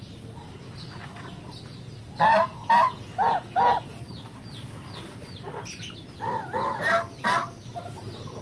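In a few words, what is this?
goose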